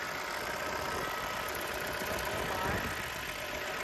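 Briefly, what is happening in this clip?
Deutz diesel engine of a Genie GTH-5519 telehandler idling steadily with the engine bay open.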